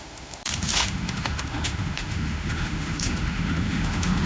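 Bamboo cooking tube being handled and opened: scattered light clicks and knocks, with a low rumbling noise that starts about a second in.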